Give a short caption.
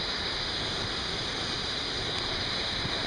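Steady roar of the Oules de Freissinières geyser waterfall pouring down the canyon rock, heard from right inside its spray.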